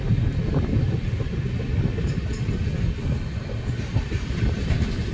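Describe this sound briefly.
Coalfield Express passenger train running on the line, heard from on board: a steady low rumble of the coaches with sharp clacks of the wheels over rail joints coming in clusters now and then.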